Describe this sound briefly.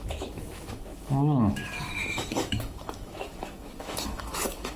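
Metal spoons and forks clinking and scraping on ceramic plates and a soup bowl during a meal, as small scattered clicks.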